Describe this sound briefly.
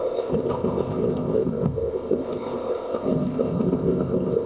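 Underwater ambience in a swimming pool: a steady hum with the gurgle of scuba divers' exhaled bubbles from their regulators.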